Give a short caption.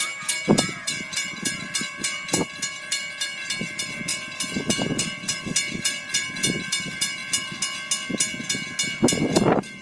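Grade-crossing warning bell ringing rapidly and steadily while the crossing gates are down, warning of an approaching train. Irregular low rumbles come and go beneath it.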